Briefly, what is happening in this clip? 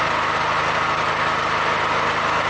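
Multipro GG-3900 petrol generator being started: a few short knocks.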